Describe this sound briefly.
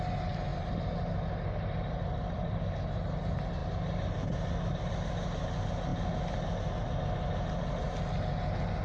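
M62 diesel locomotive idling while standing, its two-stroke V12 giving a steady low drone with a steady whine above it.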